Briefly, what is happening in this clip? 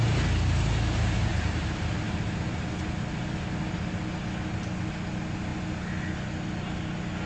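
Large-billed crow cawing: two caws in quick succession.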